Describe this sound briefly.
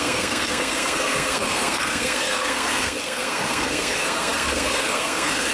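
Miyako electric hand mixer running steadily, its beaters churning a thin, runny batter: a constant motor whine over wet whisking.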